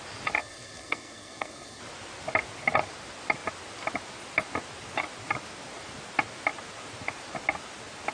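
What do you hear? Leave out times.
Footsteps on a paved road.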